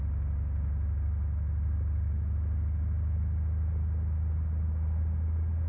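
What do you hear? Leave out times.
Cessna 172's piston engine and propeller heard from inside the cockpit, running steadily at low power while taxiing.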